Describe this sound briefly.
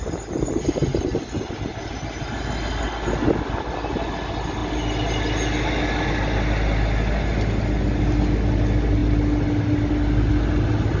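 Trenitalia Minuetto diesel multiple unit running in on its diesel engines, getting louder as it draws alongside.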